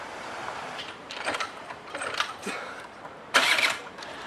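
Motor scooter's starter tried in short attempts, the loudest and longest about three and a half seconds in, without the engine catching: the scooter won't start.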